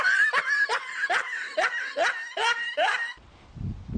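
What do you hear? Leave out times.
Loud, high-pitched laughter.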